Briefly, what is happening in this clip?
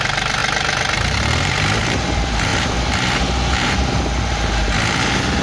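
Yanmar F215D compact tractor's three-cylinder diesel engine running steadily at idle.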